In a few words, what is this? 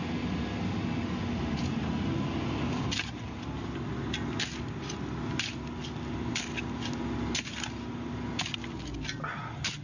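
pick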